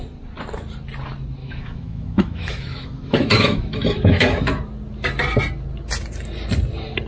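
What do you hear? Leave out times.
Irregular clinks, taps and scrapes of body-filler tools being handled: a plastic filler spreader and mixing gear being picked up and knocked against each other.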